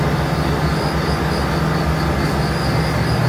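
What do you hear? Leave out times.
Autumn insects chirping in a steady, evenly pulsing high chorus, over a constant low rumble.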